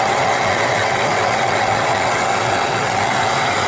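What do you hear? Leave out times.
Handheld hair dryer running steadily on low heat, blowing on a damp glued page to dry it: an even rush of air with a faint steady motor whine.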